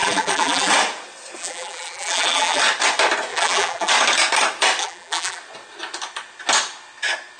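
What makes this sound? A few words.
sink hole plug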